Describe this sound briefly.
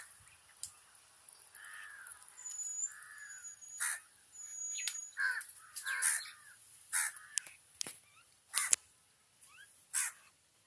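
Crows cawing again and again, mixed with many sharp clicks and a few short high bird chirps over a steady faint high hiss.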